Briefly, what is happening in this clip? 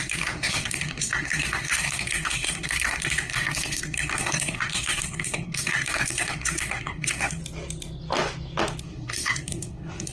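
Keystrokes on a computer keyboard, typed fast in bursts.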